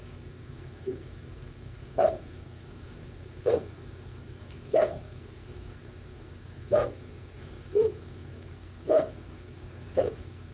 Sound effects > Objects / House appliances
Low pitched swishes.